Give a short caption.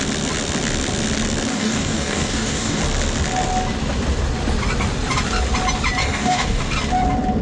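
Steel haulage cables of the Great Orme Tramway running over the track pulleys of the cable-hauled tramway, a steady noise.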